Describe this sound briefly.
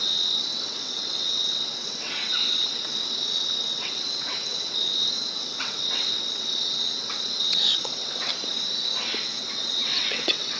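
Steady high-pitched chorus of crickets and other night insects in woodland.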